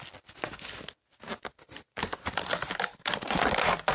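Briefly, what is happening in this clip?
Plastic packaging of a Hairdorables doll crinkling and rustling as the doll is pulled out of its tray: a run of small crackles.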